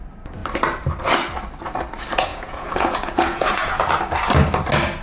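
Cardboard box insert and paper leaflet handled: rustling and scraping of card and paper with many small clicks and knocks, starting about half a second in and stopping near the end.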